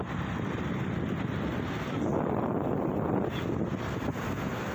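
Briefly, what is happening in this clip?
Steady rushing wind buffeting the microphone of a camera carried on a moving bicycle.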